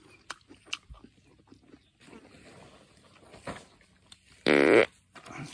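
A single loud, rasping fart about four and a half seconds in, lasting about half a second, with faint ticks and rustles around it.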